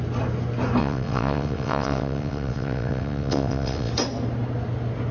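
Fryer drain extension pipe being unscrewed from the drain valve and lifted off: several light clicks and knocks, the sharpest about two seconds in, over a steady low hum.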